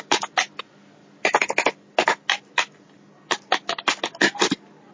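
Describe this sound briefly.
Typing on a computer keyboard.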